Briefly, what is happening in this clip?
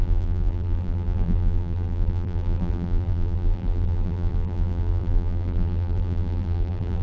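Ford EcoSport driving on a wet road in the rain: a steady rumble of engine and road noise with tyre hiss.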